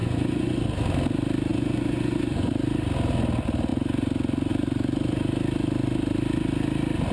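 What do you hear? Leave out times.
Off-road dirt bike engine running at low to moderate revs on a rough trail, the pitch rising and falling as the throttle is worked, with some clatter from the bike.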